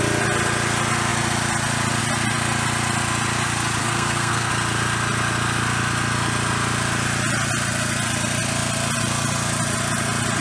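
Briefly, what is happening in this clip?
Gas-engine pressure washer running steadily, its small engine humming under the hiss of the water spray.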